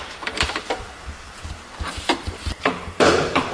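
Irregular knocks and clunks of plastic body parts on a Nissan GQ Patrol being handled and worked loose as they are stripped off. The knocks come more often in the second half, with the loudest about three seconds in.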